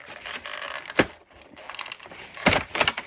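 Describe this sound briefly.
Clear plastic packaging tray crinkling and clicking as a small action-figure accessory is pried out of it.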